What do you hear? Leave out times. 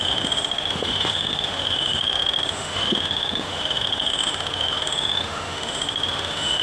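A chorus of frogs calling.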